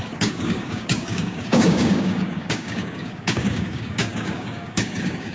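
Battle ambience of scattered musket and rifle fire, sharp single shots coming about one every three-quarters of a second, over a continuous dense din that swells about one and a half seconds in.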